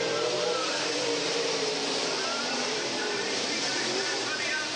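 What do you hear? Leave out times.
Pro Stock dirt-track race car engines at race speed, rising and falling in pitch as the cars accelerate and lift around the oval.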